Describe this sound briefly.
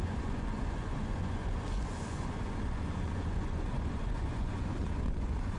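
Steady low rumble of a car driving on an asphalt road, heard inside the cabin: tyre and engine noise.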